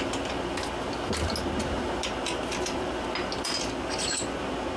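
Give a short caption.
Scattered light metallic clicks and clinks of small steel tools being handled around a stopped metal lathe.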